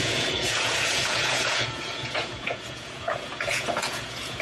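Brown paper grocery bag rustling and crinkling as it is handled, loudest for about a second near the start, followed by a few light taps and clicks.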